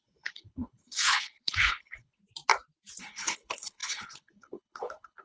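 Handling noise: a run of short, irregular crinkly rustles and scrapes.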